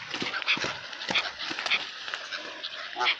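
Swans, Canada geese and gulls crowding close around a hand holding bread: scattered short bird calls among clicks and rustles.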